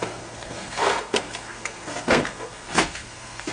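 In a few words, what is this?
cupboard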